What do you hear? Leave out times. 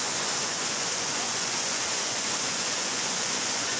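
Waterfall water rushing and splashing down a rock cascade in a loud, steady rush.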